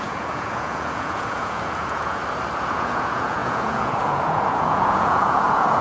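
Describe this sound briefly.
Road noise of a passing vehicle.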